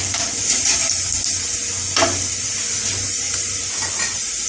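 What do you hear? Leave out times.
Whole spices (coriander, cumin, black pepper, bay leaves) sizzling in hot oil in a non-stick kadai, stirred with a wooden spatula.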